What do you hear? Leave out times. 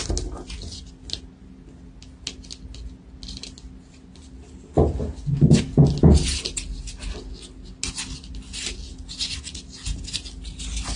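Microphone packaging being handled and opened by hand.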